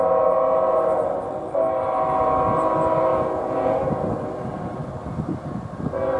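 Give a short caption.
A CSX diesel freight locomotive sounds its multi-chime air horn for a grade crossing.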